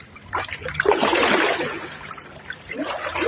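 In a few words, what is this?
water splashing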